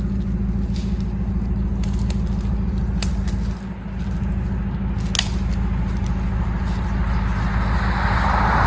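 Footsteps through dry brush and grass, with twigs crackling and snapping and one sharp snap about four and a half seconds in; the rustling grows louder in the last few seconds as the steps come closer. A steady low rumble runs underneath.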